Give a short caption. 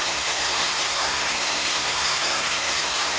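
Small waterfall: thin streams falling down a rock face make a steady rush of falling water.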